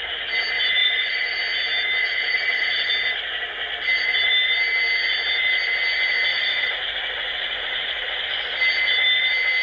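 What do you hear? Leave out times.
Sound from the HO-scale Broadway Limited Baldwin Centipede's Paragon 2 sound system, playing through the model's small onboard speaker.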